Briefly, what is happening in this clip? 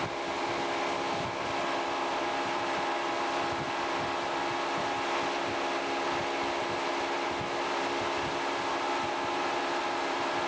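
Motorboat engine running steadily at towing speed, a constant droning note over a rush of wind and water.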